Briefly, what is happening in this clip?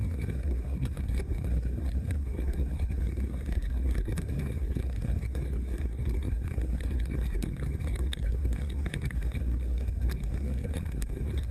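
Steady, loud low rumble of wind buffeting the microphone of a camera riding along on a road bike.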